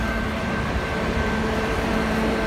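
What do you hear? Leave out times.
Boxcars of a passing train rolling by close up: a steady rumble of wheels on the rails, with a thin, steady high tone held over it.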